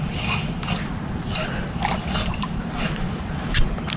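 A steady high-pitched insect chorus, with one sharp knock a little before three and a half seconds in and a fainter click just after it.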